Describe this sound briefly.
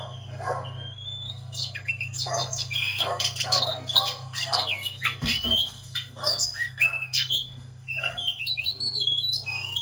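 Oriental magpie-robin singing.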